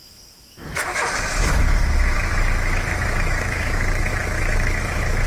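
After a second of near silence, a click about half a second in and then a bus engine starting, swelling for a moment and settling into a steady low running.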